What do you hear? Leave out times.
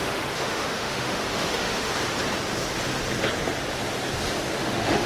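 Rough inlet water rushing and breaking.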